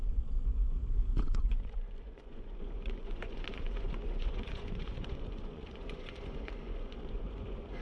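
Wind buffeting an action camera's microphone as a mountain bike rolls along a paved lane, with scattered small clicks and rattles from the bike. The low rumble is heaviest in the first two seconds, then eases.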